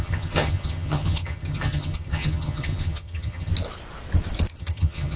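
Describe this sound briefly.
Computer keyboard typing.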